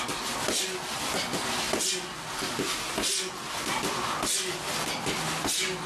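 Boxing gloves smacking into focus mitts in quick punch combinations, sharp hits coming singly and in fast pairs at irregular intervals.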